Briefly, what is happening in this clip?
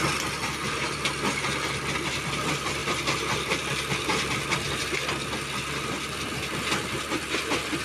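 Mobile stone crusher at work: its engine runs steadily under a dense, continuous clatter of rock being crushed in the jaw.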